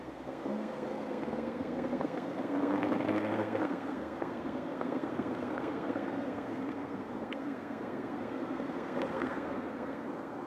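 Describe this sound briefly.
A car's engine and road noise heard from inside the cabin as the car pulls away from a standstill.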